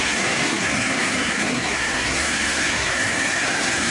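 Nico handheld green Bengal flare with 20 g of composition, burning with a steady hiss.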